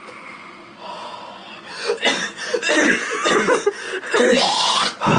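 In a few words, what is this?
person coughing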